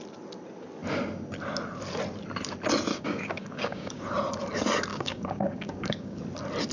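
A person chewing a mouthful of beef nigiri sushi, with short smacking mouth sounds and clicks beginning about a second in.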